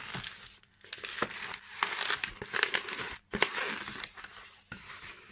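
Long latex modelling balloon being twisted and folded by hand: the rubber rubs against itself and the fingers in irregular short bursts, with brief pauses.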